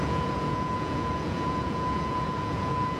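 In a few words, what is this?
electric locomotive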